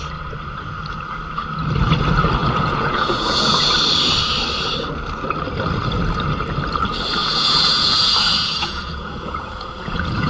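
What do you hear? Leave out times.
A scuba diver breathing through a regulator underwater.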